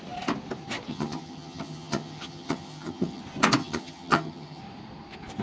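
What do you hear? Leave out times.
Metal clicks and knocks as the steel operating rod of a fused switch is pushed and worked into the switch mechanism.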